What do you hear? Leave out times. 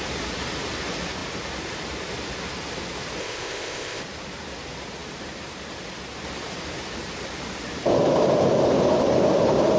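Waterfall rushing into a rocky plunge pool.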